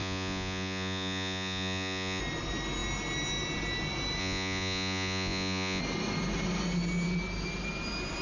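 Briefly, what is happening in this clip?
Jet-engine spool-up whine with a steady low rumble underneath, climbing steadily in pitch.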